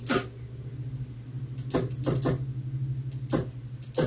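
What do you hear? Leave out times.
Computer mouse button clicking: about ten single clicks spaced irregularly, over a steady low hum.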